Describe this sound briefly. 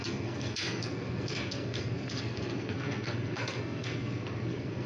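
Small clicks, taps and scrapes of hands working wires into a plastic ceiling-mounted fire detector base.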